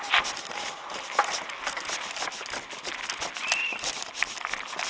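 Mountain bike rattling over a rough dirt path, picked up by a head-mounted camera: many irregular clicks and knocks over a steady hiss, with one short squeak a little after halfway.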